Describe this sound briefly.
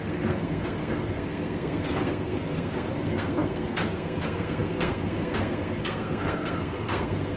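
Hotpoint Direct Injection front-loading washing machine in the wash phase of a cotton 40 °C cycle, its drum turning a wet load of a dog bed, toys and mops: a steady rumbling hum with scattered sharp clicks and knocks.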